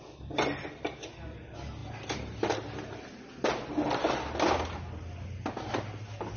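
Metal pump parts clinking and tapping against each other and a steel tray as they are handled, a few sharp separate clinks over a steady low hum.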